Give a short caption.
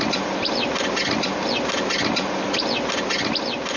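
Sparrows chirping over and over, short falling chirps, with scattered sharp clicks and a steady low hum underneath.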